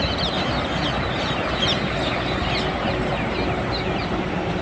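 Birds chirping: many short, quick, downward-sliding calls, over a steady faint background noise.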